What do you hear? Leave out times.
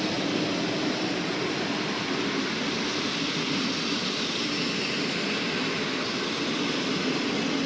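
Coaches of a locomotive-hauled passenger train rolling past close at speed, a steady rush of wheels on rails.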